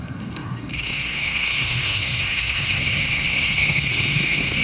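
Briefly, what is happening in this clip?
ARC MT010 carbon rear hub freewheeling as the wheel spins.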